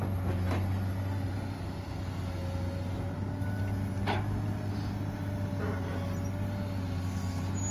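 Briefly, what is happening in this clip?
Komatsu PC200-8M0 excavator's diesel engine running steadily under working load.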